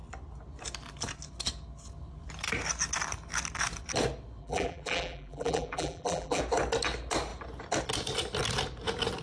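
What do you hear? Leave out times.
Plastic clicking and clattering from the joints of a 3D-printed articulated T-rex as its jaw, legs and segmented tail are flexed by hand.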